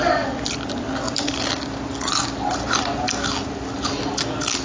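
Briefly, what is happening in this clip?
A cat chewing and biting crunchy tortilla chip pieces: an irregular run of crisp crunches.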